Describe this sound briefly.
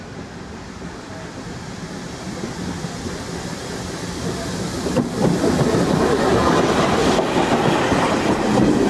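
Steam-hauled train of British Railways Mk1 coaches passing close by: the sound swells as it approaches.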